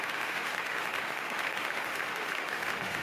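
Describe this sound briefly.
Concert-hall audience applauding steadily after a sung aria, a dense patter of many hands clapping.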